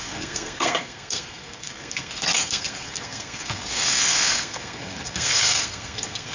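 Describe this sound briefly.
Push broom sweeping a concrete garage floor.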